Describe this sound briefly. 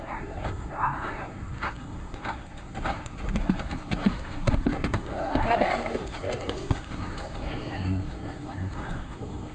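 Horse's hoofbeats on sand arena footing, with indistinct voices talking at times.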